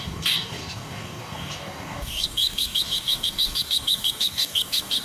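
Bronze-winged jacana calling: a couple of short rising notes at the start, then, from about halfway, a fast run of high piping notes, about five a second, lasting about three seconds.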